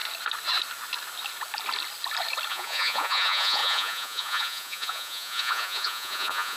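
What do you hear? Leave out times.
Spinning reel clicking and buzzing in short bursts while a hooked wels catfish is played on the line, with faint water lapping and splashing around the boat.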